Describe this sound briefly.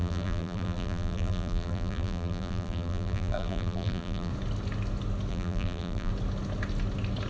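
Pieces of boiled goat meat sizzling steadily as they fry in oil in a pan, with light clicks of metal tongs turning and lifting them out into a glass bowl.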